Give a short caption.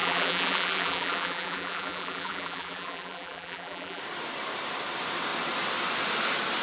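JetCat P100 RXi model jet turbine running in a Boeing 777 RC model's engine nacelle, a loud hiss with a high whine that rises and falls several times as the throttle is worked. It settles to a steady whine.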